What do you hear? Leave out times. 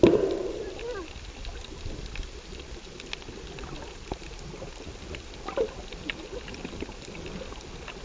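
Muffled underwater sound of a snorkeler swimming, heard through a GoPro's waterproof housing.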